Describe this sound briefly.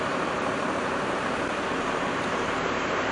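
Rushing floodwater from a burst water main streaming over the street, with a fire engine's pump motor running steadily underneath.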